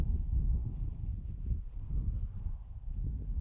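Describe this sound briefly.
Wind buffeting the microphone.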